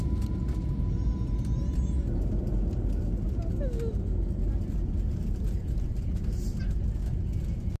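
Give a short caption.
Loud, steady low rumble of a jet airliner's cabin noise as the plane lands and rolls along the runway.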